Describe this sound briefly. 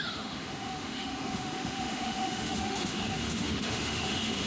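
A train approaching, its low rumble growing steadily louder.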